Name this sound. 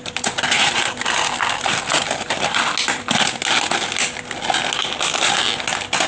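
plastic wrapping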